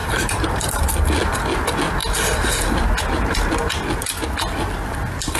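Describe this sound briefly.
Close-up eating of braised pork trotters: dense, quick, wet chewing and lip-smacking clicks as the soft, sticky trotter skin is bitten and chewed.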